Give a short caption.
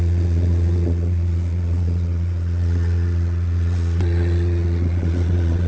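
Motorboat engine running steadily at a constant speed, a loud low hum.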